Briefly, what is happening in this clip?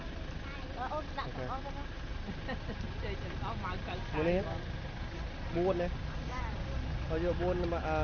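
Voices talking in short bursts.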